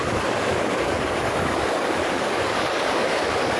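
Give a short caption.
Small sea waves breaking and washing up a sandy beach in a steady rush of surf that swells now and then. Wind buffets the microphone.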